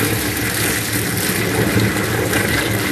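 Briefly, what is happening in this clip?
Just-boiled water poured from an electric kettle, splashing into a stainless steel sink and running down the drain in a steady rush, with a low hum underneath.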